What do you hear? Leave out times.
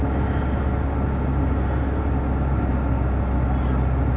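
Car engine running at low speed, heard from inside the cabin as a steady low hum.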